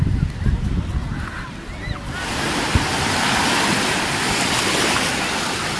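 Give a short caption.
Small sea waves breaking and washing up on a sandy beach, a steady rush of surf.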